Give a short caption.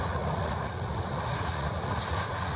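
Boeing 737 MAX 9 airliner's CFM LEAP-1B turbofan engines roaring as the jet rolls along the runway after landing.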